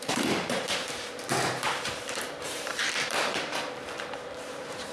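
Rustling and crinkling of a foil-covered roll of laminate underlay with built-in vapour barrier as it is handled, with a few sharp knocks and crackles: about half a second in, at a second and a half, and again around three seconds.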